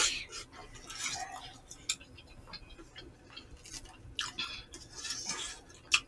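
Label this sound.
noodle slurping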